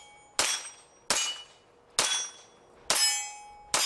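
Grand Power X-Calibur 9mm pistol firing five shots at a steady pace, roughly one every 0.8 s, each crack followed by a brief metallic ring.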